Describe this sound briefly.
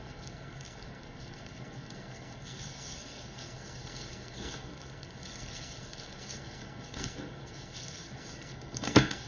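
Gloved hands rubbing seasoning salt onto raw steaks and turning them on a paper plate: soft rubbing and handling noises.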